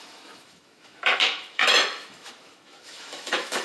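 Cutlery and a plate being handled on a table: two sharp clinks a little over a second in, then lighter knocks near the end.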